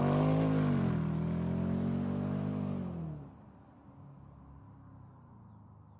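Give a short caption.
Jaguar XFR's supercharged V8 accelerating hard with traction control off, heard from inside the cabin.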